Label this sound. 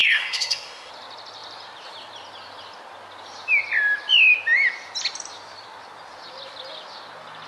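bird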